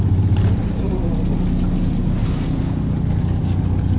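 A sport-fishing boat's engines running steadily, a low even hum.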